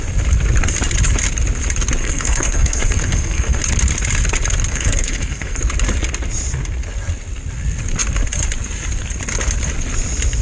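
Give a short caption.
Mountain bike riding down a rocky trail, heard from a camera on the rider or bike: a constant low rumble of tyres and wind on the microphone, with a continual clatter and rattle as the wheels hit rocks.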